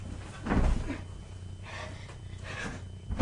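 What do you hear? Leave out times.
A child's body landing on a bed mattress during front flips: a series of dull thuds and bumps.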